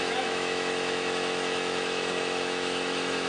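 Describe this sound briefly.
Steady, even hum of a running motor or machine, with several fixed tones and no change in speed.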